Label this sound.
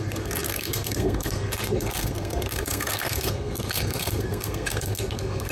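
plastic wrapper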